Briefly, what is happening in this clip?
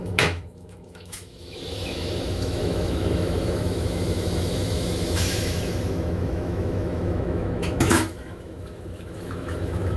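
Steady hum and rumble inside an M7 railcar's restroom, with a few short knocks and clatters along the way.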